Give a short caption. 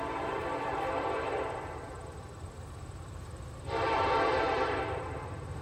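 Nathan K5LLA five-chime air horn on a BNSF SD70ACe locomotive sounding for a grade crossing in long blasts.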